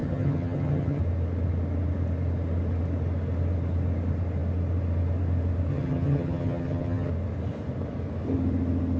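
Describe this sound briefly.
In-cab drone of a semi truck's Detroit Diesel 12.7-litre six-cylinder engine pulling at highway speed, with road noise.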